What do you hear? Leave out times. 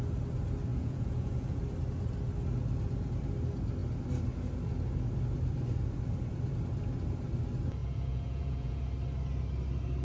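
Combine harvester's diesel engine running steadily at working speed.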